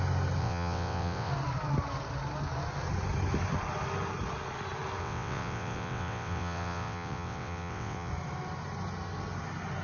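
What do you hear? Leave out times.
New Holland T7 tractor engine running steadily under load as it pulls a multi-furrow reversible plough through heavy ground.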